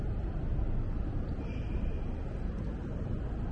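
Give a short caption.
Steady low rumble of downtown street traffic.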